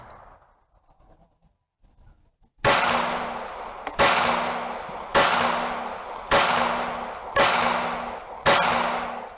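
A handgun fired six times, starting about two and a half seconds in, roughly one shot a second. Each shot trails off in a long echo.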